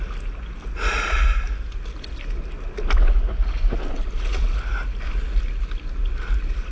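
Wind buffeting the microphone with seawater sloshing and splashing around a stand-up paddleboard on choppy sea, with a few louder splashes around the middle.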